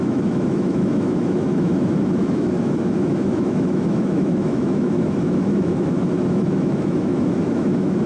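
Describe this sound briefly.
Steady in-cabin noise of an Airbus A340-600 in flight: an even, low rushing drone of airflow and its four Rolls-Royce Trent 500 engines, unchanging throughout.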